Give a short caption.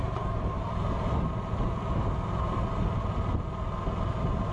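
Cruiser motorcycle's engine running on the road, its pitch rising and falling several times as it accelerates and eases off, with wind noise over the microphone.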